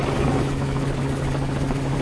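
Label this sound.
helicopter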